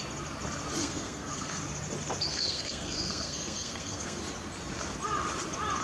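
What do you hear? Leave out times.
Outdoor garden ambience.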